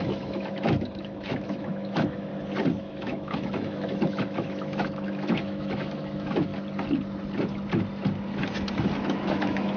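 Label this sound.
boat hull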